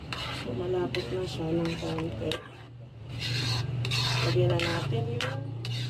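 A metal spoon stirring a thick cream sauce in a metal wok, in irregular strokes that scrape and clink against the pan, over a low steady hum.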